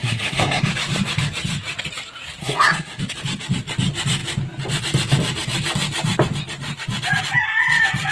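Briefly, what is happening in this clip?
Hand-held sandpaper rubbed in quick back-and-forth strokes over the epoxy-coated plywood of a wooden boat hull, sanding down epoxy that was laid on too thick.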